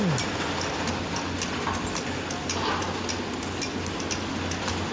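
Excavator diesel engines running in a steady hum, with frequent irregular clicks and knocks of rock and steel as the buckets load dump trucks. A brief falling tone comes right at the start.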